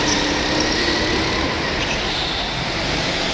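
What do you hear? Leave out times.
Go-kart engines running on an indoor track, their pitch rising and falling as the karts speed up and slow down through the corners, in a large echoing hall.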